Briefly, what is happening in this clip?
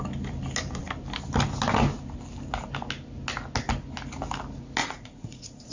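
Small plastic clicks and taps from handling a Sony WM-F15 Walkman's case.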